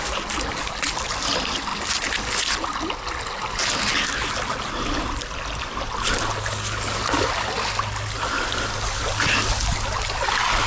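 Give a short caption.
River water flowing steadily, with scattered rustles and clicks as a magnet-fishing rope is hauled in hand over hand through the bankside grass.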